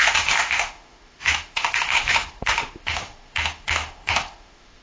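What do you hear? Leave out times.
Typing on a computer keyboard.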